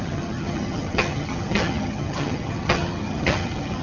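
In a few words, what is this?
train station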